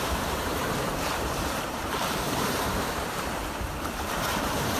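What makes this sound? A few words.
ocean waves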